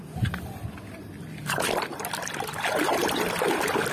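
A few light plastic clicks as mud-covered toys are picked from a plastic basket, then from about one and a half seconds in, a hand sloshing and swishing a toy around in a tub of muddy water.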